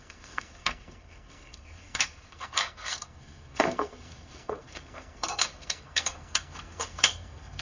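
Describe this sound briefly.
Scattered sharp clicks, taps and clatters of metal parts and tools being handled as a hard drive in its caddy is taken out of an all-in-one PC's metal chassis.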